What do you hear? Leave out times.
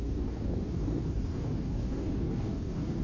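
Boeing 737-300 with CFM56 engines heard from inside the cabin during the landing rollout.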